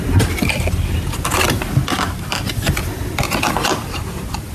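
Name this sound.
handling noise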